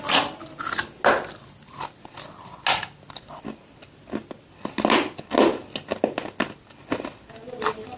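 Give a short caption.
Close-miked biting and chewing of crunchy fried food: sharp crunches at irregular intervals.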